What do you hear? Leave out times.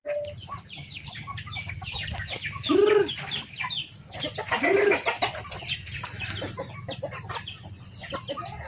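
A flock of free-range village chickens clucking as they feed on scattered grain, with many quick pecking taps on the concrete.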